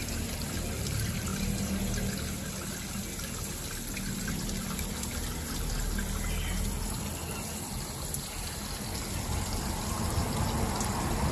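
Sacred spring water trickling steadily from hoses and splashing onto the rocks below.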